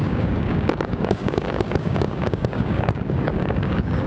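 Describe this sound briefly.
Large aerial fireworks display: a continuous barrage of rapid bangs and crackling bursts.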